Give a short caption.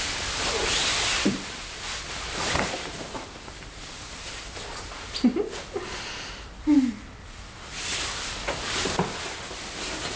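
Nylon salon cape rustling and swishing as it is fastened at the neck, shifted about and swung as she stands, with scattered small clicks.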